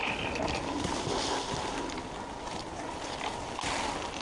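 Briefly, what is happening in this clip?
Dry scrub and branches rustling and scraping as a person pushes through dense brush by hand, with a few sharp cracks of twigs and branches against the body.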